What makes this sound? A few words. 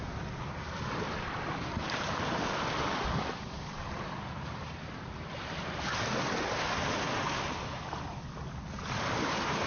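waves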